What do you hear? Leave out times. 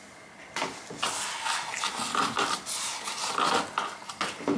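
Plastic bucket of soap batter being handled and set down on a stainless-steel counter.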